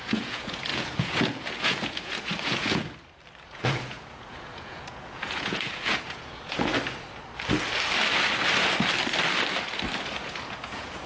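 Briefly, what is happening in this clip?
Crumpled brown kraft packing paper crackling and rustling as it is pulled out of a cardboard box, in several loud bouts, with the cardboard box and its contents being handled.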